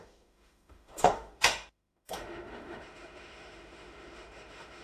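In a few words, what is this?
stand mixer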